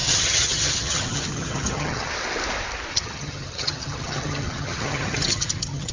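Wind buffeting the microphone in a steady, rumbling rush, with a few faint clicks about three to five and a half seconds in.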